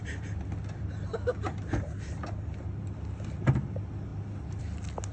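Four-wheel drive's engine idling steadily while the vehicle sits stuck at an angle on rocks, with scattered small clicks and a louder clunk a little before four seconds in, fitting the driver's door being opened.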